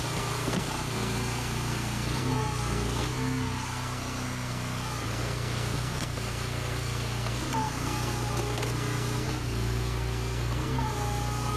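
Engine of a hydraulic power pack running steadily to drive a trenchless sewer pipe-pulling rig, a constant hum with several fixed tones. Brief high squeals come and go over it.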